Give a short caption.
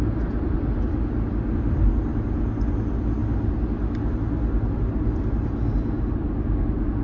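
A car driving: a steady low rumble of engine and road noise.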